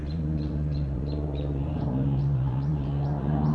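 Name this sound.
bird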